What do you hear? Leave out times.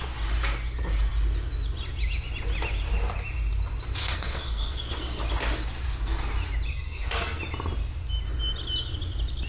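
Pages of a hardcover picture book being turned, with several sharp rustles, while small birds chirp over and over in the background above a steady low hum.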